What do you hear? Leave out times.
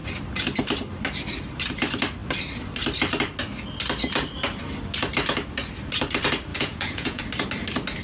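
Two metal spatulas rapidly chopping and scraping on a frozen steel ice pan as a chocolate ice cream base is mixed for rolled ice cream: a fast, continuous clatter of metal-on-metal clicks and taps.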